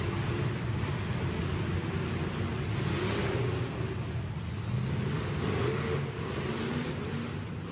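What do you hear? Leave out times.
A field of full-size demolition derby cars running together, their engines revving hard and loud, rising and falling. A few sharp bangs of cars smashing into each other stand out above the engines.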